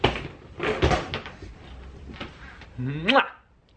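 A few short knocks and bumps from a hard-shell wheeled suitcase being handled. About three seconds in comes a brief voice exclamation that rises in pitch, then the sound cuts off abruptly.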